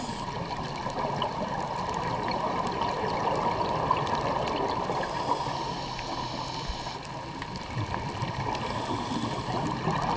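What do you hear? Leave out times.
Scuba diver's regulator breathing underwater.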